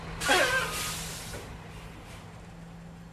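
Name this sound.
reversing beeper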